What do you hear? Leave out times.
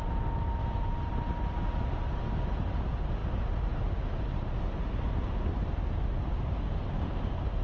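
Wind rushing on the microphone and road rumble from a 3,000-watt electric bike in motion.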